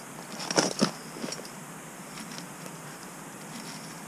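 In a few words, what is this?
snow crunching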